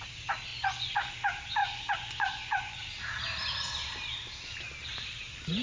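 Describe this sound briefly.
Turkey yelping on a wingbone call.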